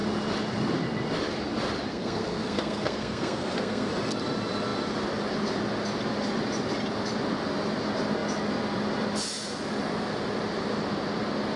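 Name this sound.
subway train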